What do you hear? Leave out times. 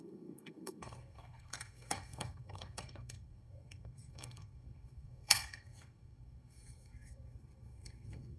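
Irregular small clicks, taps and rustles of objects being handled over a faint steady hum.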